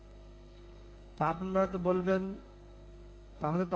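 Steady electrical mains hum in the microphone's sound system, with a man's voice speaking briefly in the middle and starting again near the end.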